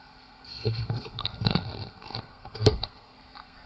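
Gloved hands handling a laptop's open motherboard while seating a RAM module in its slot: a cluster of rustles and clicks starting about half a second in, with one sharp click about two and a half seconds in.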